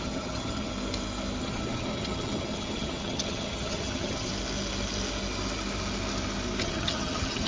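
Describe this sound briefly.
HO-scale model train running: a brass PFM three-truck Climax locomotive and its log cars rolling along the track, a steady hiss with faint clicks.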